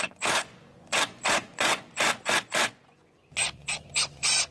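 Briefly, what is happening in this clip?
Cordless power drill driving screws into the wooden roost-ladder frame.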